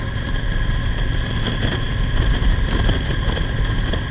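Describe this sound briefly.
Victory V92C V-twin motorcycle engine accelerating through the gears.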